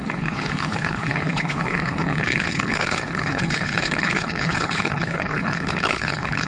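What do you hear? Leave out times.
Steady rushing noise of riding a bicycle, with wind on the action camera's microphone and a low rumble from the road.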